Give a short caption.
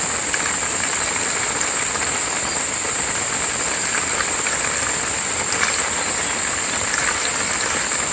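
A thin stream of water pouring from a hydraulic ram pump's delivery pipe and splashing into a plastic measuring jug: the Bunyip PA13's output of about 3.8 litres a minute. Over it runs a steady high-pitched drone.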